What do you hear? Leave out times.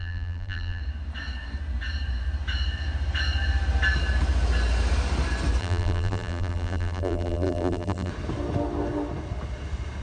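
MBTA commuter train led by an HSP-46 diesel-electric locomotive.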